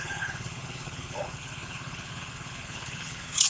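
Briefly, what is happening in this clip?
A small engine running with a low, even pulse, slowly fading as it moves off.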